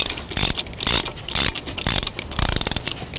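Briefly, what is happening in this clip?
Ratcheting wrench clicking rapidly in short runs as the bolts on the bandsaw mill's steel blade-guide mounts are worked loose.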